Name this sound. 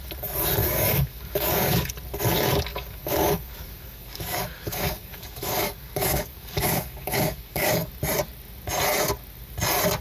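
squeegee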